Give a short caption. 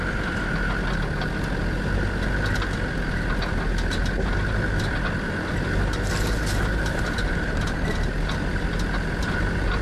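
Land Rover Defender TD5 90's five-cylinder turbodiesel engine running steadily, with a steady high whine over it and scattered clicks and knocks.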